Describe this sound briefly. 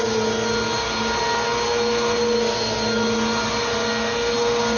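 Bissell PowerForce Compact upright vacuum cleaner running on carpet: a steady motor hum and whine over the rush of air, with no change in speed.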